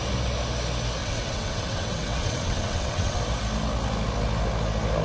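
Seaplane engine drone, steady and unchanging.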